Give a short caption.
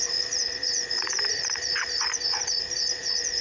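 Night frog chorus: a fast, high pulsing trill runs throughout over steady droning calls, with scattered clusters of clicks and a few slow calls that rise and fall in pitch.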